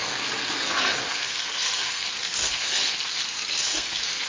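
Iron-pot stew simmering in its wok on the stove: a faint steady sizzle, with a few soft knocks.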